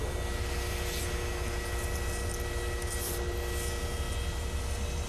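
Cabin sound of a LiAZ-5292.22 low-floor city bus's diesel: a steady low rumble with a constant whine, and three short hisses about a second, three seconds and four seconds in.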